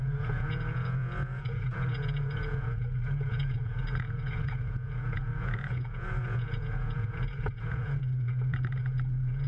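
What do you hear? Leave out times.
Off-road race car's engine running hard, heard from inside the cabin, its note rising and falling with the revs, with frequent knocks and rattles from the car.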